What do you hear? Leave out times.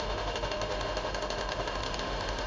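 Small propeller engine running steadily as heard from the aircraft it powers.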